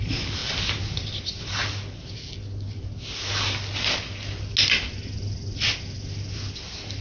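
Plastic toy building bricks being handled and set down on sand: a few scattered clicks and light scrapes, the sharpest about four and a half seconds in, over a low steady hum.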